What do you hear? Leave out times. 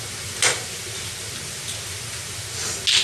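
Sheets of paper being handled and shuffled.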